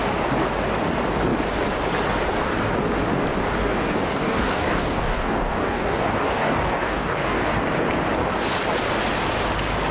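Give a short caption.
Steady wind rushing on the microphone over choppy water.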